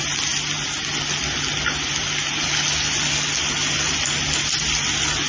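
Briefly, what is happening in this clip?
Gram-flour pea pakoras deep-frying in hot oil in a kadhai: a steady sizzle dotted with many small crackles and pops, over a faint steady low hum.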